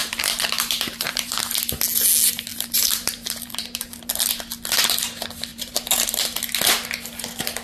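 Pokémon TCG booster pack's foil wrapper crinkling and being torn open by hand, in irregular crackles throughout.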